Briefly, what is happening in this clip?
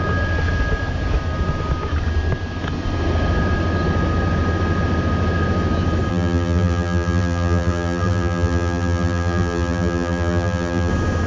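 Tour helicopter's engine and rotor running on the helipad, heard inside the cabin: a steady low drone with a thin, high whine held over it.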